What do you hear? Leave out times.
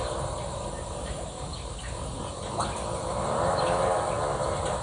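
Steady, high-pitched drone of insects.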